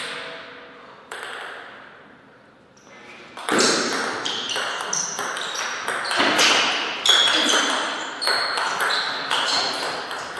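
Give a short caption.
Table tennis rallies: the ball clicks off the paddles and bounces on the table in quick back-and-forth strokes. There are short quiet gaps between points.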